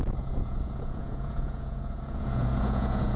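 BMW K1100LT motorcycle's inline four-cylinder engine running at low road speed, with two brief knocks under half a second in. About two and a half seconds in, the engine and rushing air get louder.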